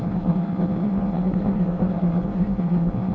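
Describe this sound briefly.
Onboard running sound of an Isuzu Erga 2TG-LV290 non-step city bus, its four-cylinder diesel engine droning steadily while the bus drives.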